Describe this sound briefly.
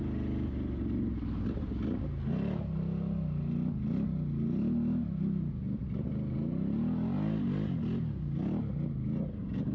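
Can-Am Renegade ATV engine running under throttle, revving up and down as it pushes through a muddy puddle, with water splashing.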